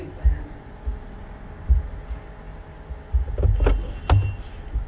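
Irregular low thumps on the microphone, with two sharp clicks half a second apart near the end, over a faint steady electrical hum.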